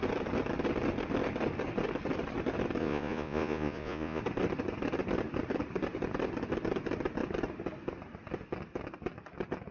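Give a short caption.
Fireworks.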